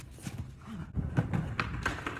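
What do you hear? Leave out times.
Skateboard rolling on concrete, with repeated clacks and knocks of the board striking the ground and a low skate box.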